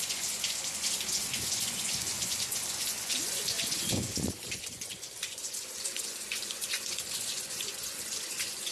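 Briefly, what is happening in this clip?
Heavy rain falling on a yard, a dense, steady patter of drops striking the ground.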